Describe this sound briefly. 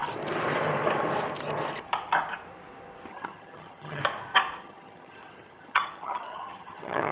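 Kitchen clatter: a scattered run of sharp clinks and knocks as baking pans and utensils are handled on the bench, with quiet talk now and then.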